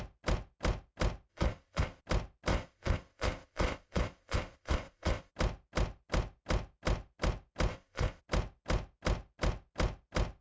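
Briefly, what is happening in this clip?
Car door slamming shut.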